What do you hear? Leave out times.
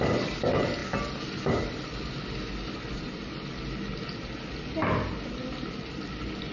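Chopped vegetables sizzling as they fry in an aluminium pot, with a wooden spoon stirring and knocking against the pot's sides.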